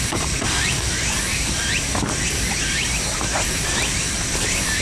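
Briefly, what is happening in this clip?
Insects chirping steadily in the grass.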